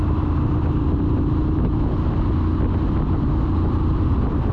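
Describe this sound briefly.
Triumph Scrambler 900's parallel-twin engine running through a ZARD aftermarket exhaust while cruising at a steady speed, with road noise.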